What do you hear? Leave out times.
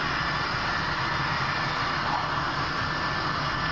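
HO-scale model freight train running past on the layout: a steady, unbroken engine-like rumble.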